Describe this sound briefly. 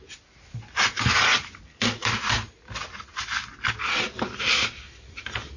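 A plastic CD jewel case and its cellophane wrapping being handled.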